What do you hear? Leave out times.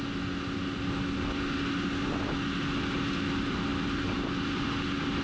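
John Deere combine harvester running in a soybean field: a steady engine and machinery drone with a constant hum over a low rumble.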